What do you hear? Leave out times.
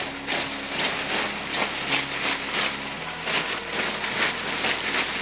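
Hilleberg Una tent's fabric rustling and crinkling in rapid, irregular scrunches as it is pulled from its bag and handled.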